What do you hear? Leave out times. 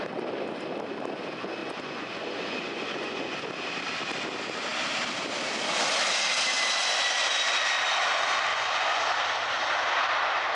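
Airbus A300B4-605R's two General Electric turbofans at take-off power during the take-off roll, a steady jet noise with a high whine.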